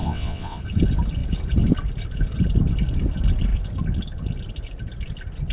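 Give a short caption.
Water trickling from a plastic jug over rocks just out of a rock tumbler, in a plastic bucket, rinsing them off, with small splashes and light clicks as the wet stones are handled.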